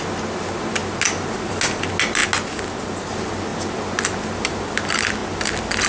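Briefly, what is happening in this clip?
Scattered crisp crackles and clicks from the fried breadcrumb crust of a pumpkin, bacon and cheese croquette being pulled apart by hand, over a faint steady room hum.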